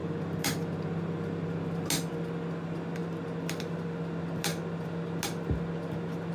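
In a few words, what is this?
cutlery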